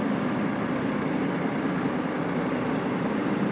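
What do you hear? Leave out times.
CityCat catamaran ferry's engines running with a steady drone, with water and wind rushing past the open deck.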